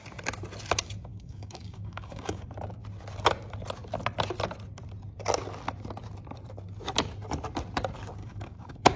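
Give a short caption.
AA lithium batteries being handled in the plastic battery compartment of a Google Nest Protect smoke alarm: irregular clicks, taps and small knocks of metal cells against plastic, with a few louder stretches of handling.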